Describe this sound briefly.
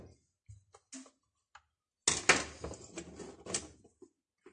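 Workshop handling noises from a chainsaw being worked on: irregular knocks and clicks of a screwdriver and the saw's plastic housing against a metal workbench.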